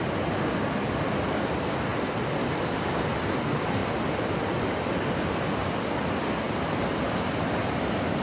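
A small waterfall on a mountain creek, water rushing over rocks in a steady, unbroken rush.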